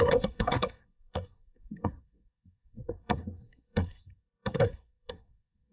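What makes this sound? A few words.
knocking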